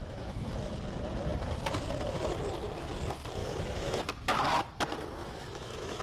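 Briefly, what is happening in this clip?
Skateboard wheels rolling over rough concrete, with several sharp clacks of the board along the way.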